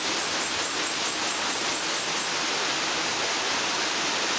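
Shallow forest stream flowing, a steady rush of water.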